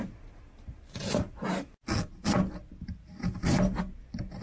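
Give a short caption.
Kitchen knife slicing green onion, ginger and dried red chili on a cutting board: irregular sharp knocks of the blade hitting the board, with crisp cutting and scraping between the strokes.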